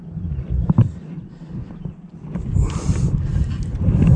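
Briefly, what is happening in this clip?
A hooked largemouth bass splashing at the surface as it is reeled up beside the boat, over a low rumble of wind on the microphone.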